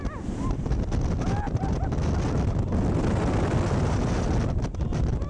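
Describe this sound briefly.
Loud wind rushing over the microphone of a camera riding a snow tube downhill, with snow spray hissing against it.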